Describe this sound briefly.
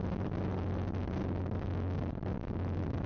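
Wind rushing and buffeting over the microphone of a Yamaha R15 motorcycle cruising at highway speed, with the engine's steady low hum underneath.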